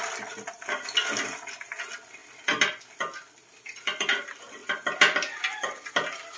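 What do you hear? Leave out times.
Popped popcorn poured from one aluminium pot into another: a dense rustling rattle of popcorn falling into the metal pot.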